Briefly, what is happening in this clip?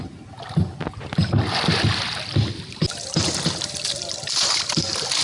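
Muddy creek water sloshing and splashing as a man wades through it, with scattered low thumps.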